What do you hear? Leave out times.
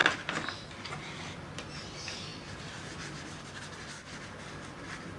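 A flat paintbrush rubbing and dabbing paint onto a painting, faint.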